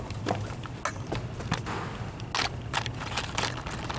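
Footsteps of several people on a hard floor: irregular clicks, the loudest about two and a half seconds in.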